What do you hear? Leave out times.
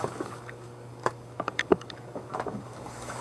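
Footsteps and rustling through dry grass and brush.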